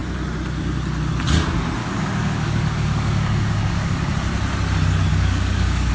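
An engine running steadily with a low, even hum that slowly grows louder, with a single sharp knock about one and a half seconds in.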